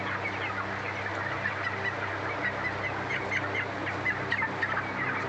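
A flock of broiler chicks about three weeks old peeping continuously, many short falling chirps overlapping, over the steady low hum of an electric pedestal fan.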